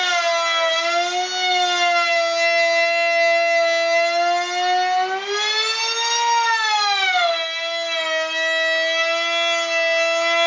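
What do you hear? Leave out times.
Compact trim router cutting a groove into a pine pallet board, its high whine sagging in pitch as the bit takes load and recovering.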